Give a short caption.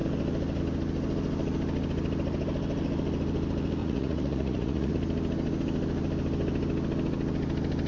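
Helicopter running steadily: a loud, constant engine and rotor drone with a rapid, even chop.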